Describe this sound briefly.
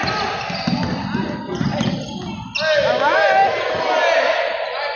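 Youth basketball game on a hardwood gym floor: the ball bouncing, short sneaker squeaks, and indistinct calls from players and spectators, all echoing in the large hall.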